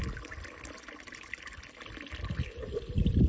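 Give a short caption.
Water running and trickling steadily from a natural spring fountain, under a low rumble that rises and falls and drops out briefly a few times.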